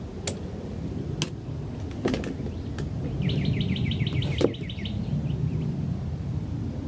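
A bird's rapid trilled call, about a dozen quick notes over a second and a half, over a steady low rumble. A few sharp knocks are scattered through it, the loudest one about two-thirds of the way in.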